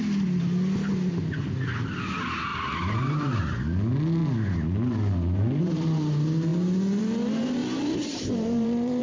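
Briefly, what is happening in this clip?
Audi quattro rally car's turbocharged five-cylinder engine revving hard past the camera several times, its pitch climbing and dropping as it goes up and down the gears, with tyre squeal on the tarmac.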